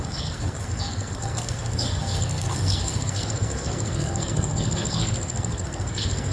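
Short, high, falling chirps repeating about one or two times a second, over a steady, rapid, high-pitched insect trill that cuts off at the very end, with a low rumble underneath.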